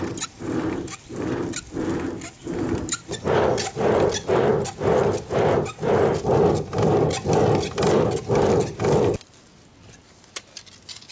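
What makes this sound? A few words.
bellows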